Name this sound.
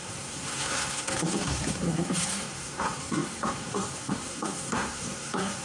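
frying pan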